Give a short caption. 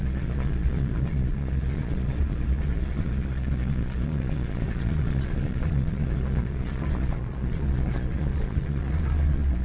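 Truck driving over rough harvested corn-field ground: a steady low engine rumble with constant rattling and knocking from the body as it bounces along.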